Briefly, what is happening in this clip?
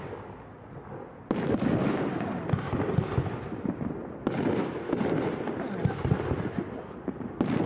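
Fireworks display.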